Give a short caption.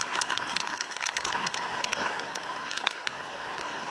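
Raindrops striking the helmet and helmet-mounted camera, a dense run of irregular sharp ticks over a steady hiss, with a thin steady whine underneath.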